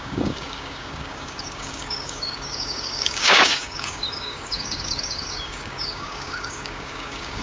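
A single sudden loud rush of noise about three and a half seconds in, over small birds twittering in quick, high, chattering trills and a faint low hum.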